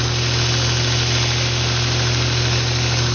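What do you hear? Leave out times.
Grizzly knife buffer/grinder's belt sander running with a steady motor hum while a steel broadhead is ground against the moving abrasive belt. A continuous grinding hiss rides over the hum as the blade's edge is sharpened.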